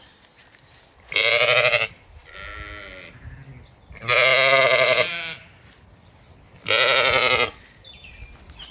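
Zwartbles sheep bleating: four wavering calls, three loud and one softer about two and a half seconds in.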